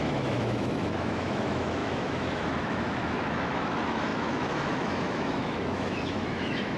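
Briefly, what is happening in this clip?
Steady city traffic noise.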